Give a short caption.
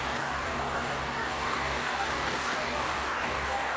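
Passenger boat's engine running with a steady low hum under wind and water noise, with passengers talking in the background. The sound changes abruptly a few times where the recording is cut.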